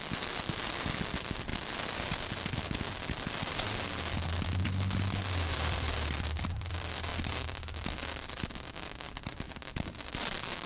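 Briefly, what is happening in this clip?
'Neon Tracers' firework firing tracer shots in rapid succession.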